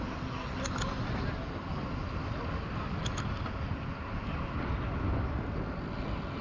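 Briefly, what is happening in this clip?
Steady rush of wind on a GoPro microphone mixed with mountain bike tyre noise while riding.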